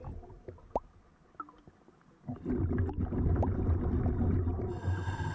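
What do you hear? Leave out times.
Underwater sound of a scuba diver breathing through a regulator. A quieter stretch with scattered clicks comes first.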